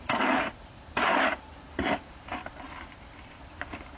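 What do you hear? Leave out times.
Masonry work: short, irregular scraping strokes on stone and mortar.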